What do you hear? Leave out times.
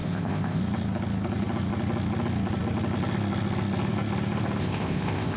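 A 350 cc drag bike's engine idling loudly.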